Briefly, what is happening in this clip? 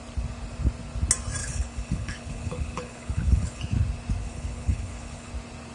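Eating at close range.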